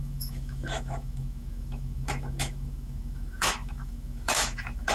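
Light clicks and taps of a screwdriver and the plastic casing panels of a Sony Vaio laptop being handled and fitted back on, with two louder knocks about three and a half and four and a half seconds in.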